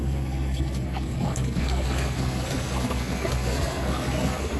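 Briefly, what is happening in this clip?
Wind blowing on the microphone over shallow sea water, with splashing as a swimmer in a wetsuit runs through the shallows and dives in.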